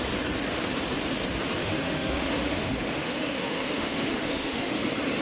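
Three small turbojet engines on a go-kart running under power: a steady, loud jet roar with a high turbine whine on top that starts to drop slightly in pitch about halfway through.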